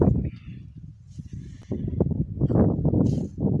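Gusty wind buffeting the microphone: a loud, low rumble that comes and goes in uneven gusts.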